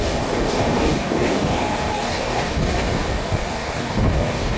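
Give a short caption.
Moving passenger train heard from a coach doorway.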